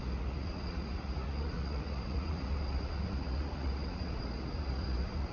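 Steady city street noise from road traffic, with a deep, fluctuating rumble and a thin, steady high whine throughout.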